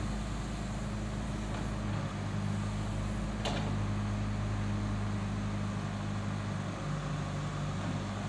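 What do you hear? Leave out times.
JCB 3DX backhoe loader's diesel engine running steadily while its backhoe arm digs and dumps soil, the engine note shifting slightly as the hydraulics work.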